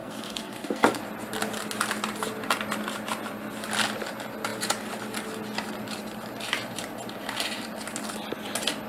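Hands handling a CD and its paper sleeve and other paper packaging: paper rustling with many scattered small clicks and taps.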